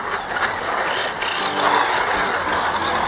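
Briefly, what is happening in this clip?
1/12-scale electric RC desert trophy truck driving over a dirt track: its electric motor whines and the tyres run over the loose dirt.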